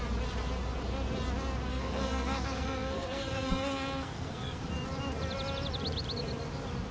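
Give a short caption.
Honey bee swarm clustered on a pine branch, many bees buzzing in a steady hum. Now and then single bees fly close past, their buzz swelling and wavering in pitch.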